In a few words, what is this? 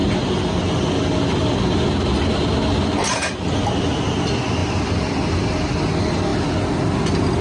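drilling rig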